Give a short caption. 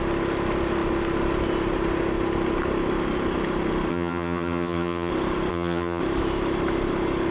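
Small motor scooter's engine running at a steady low speed while riding along a paved road.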